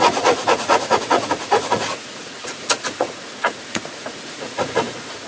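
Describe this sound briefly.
Wooden floor planks creaking and knocking as they are levered with a long bar and walked on.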